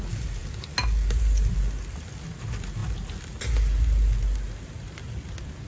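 Lamb chops and chicken sizzling on a charcoal grill grate, with scattered small crackles. A sharp click about a second in, and two spells of low wind rumble on the microphone.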